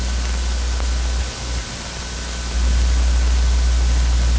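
Steady hiss and low hum of an old film soundtrack with no other sound. The hum dips for about a second midway, then comes back louder; there is a faint click about a second in.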